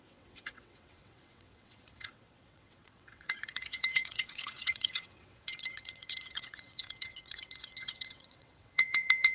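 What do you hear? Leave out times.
Metal spoon stirring in a small drinking glass, clinking and ringing against the glass in quick runs, with a few single taps before the stirring starts.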